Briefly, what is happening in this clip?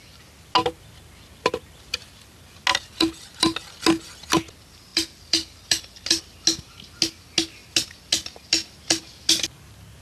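Sharp knocks on bamboo while a bamboo trap is being worked. Scattered faint clicks come first.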